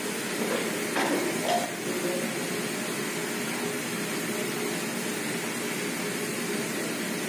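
Metal dumbbells set down on the gym floor: two short knocks about one and one and a half seconds in, the second with a brief metallic ring, over a steady hiss of room noise.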